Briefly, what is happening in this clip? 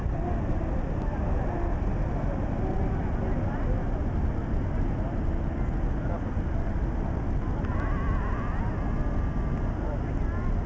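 Steady rush of a large waterfall, Niagara's American Falls, filling the sound, with people's voices talking faintly through it.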